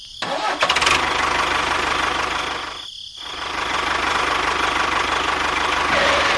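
Tractor engine running in two spells, broken by a short pause a little over two and a half seconds in.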